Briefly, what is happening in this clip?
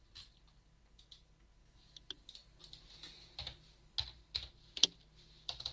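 Typing on a computer keyboard: irregular keystrokes in short runs.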